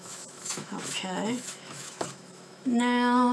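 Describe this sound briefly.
Hands rubbing and pressing a plastic window-cling decal flat onto a stretched canvas, a run of short brushing, scraping strokes as the bubbles and creases are pressed out.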